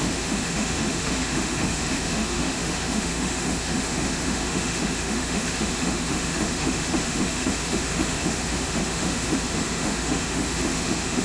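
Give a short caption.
An engine idling steadily, an even drone that neither revs nor changes.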